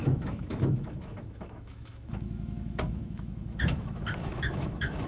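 A 1995 Chevrolet K3500's 6.5L turbo diesel truck being driven on freshly fitted shocks, the engine running steadily and getting louder a little over one and a half seconds in. A few sharp knocks and short high squeaks sound over the engine.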